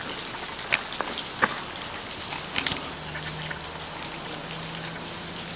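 Water drops tapping irregularly over a steady hiss. A low steady hum comes in about two and a half seconds in.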